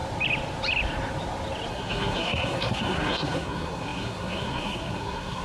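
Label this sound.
bird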